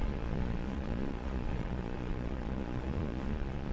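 Camper van driving along a straight road, heard from inside the cab: a steady low rumble of engine and tyre noise.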